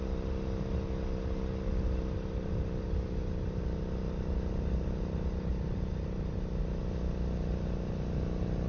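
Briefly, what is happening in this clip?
A 2012 Triumph Bonneville SE's 865 cc parallel-twin running through a British Customs Predator aftermarket exhaust, heard close at the exhaust, while the bike cruises at a steady throttle with a deep rumble.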